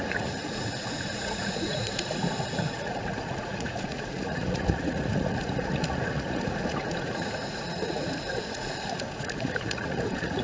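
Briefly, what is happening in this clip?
Underwater ambience picked up through a dive camera's housing, with a scuba diver breathing through a regulator.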